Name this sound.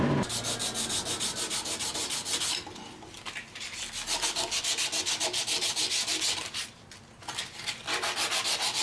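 blade rubbing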